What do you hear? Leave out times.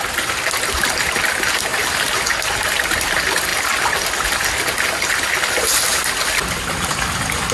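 A shallow rocky creek trickling and babbling over stones, a steady rush of water.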